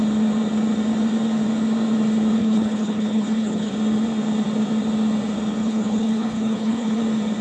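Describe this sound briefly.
Blowtorch flame burning steadily, heating a bandsaw blade joint for silver soldering, over a constant low hum.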